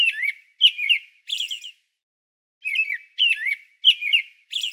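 American robin singing: short, clear whistled caroling phrases in two runs of three or four, with a pause of about a second between the runs.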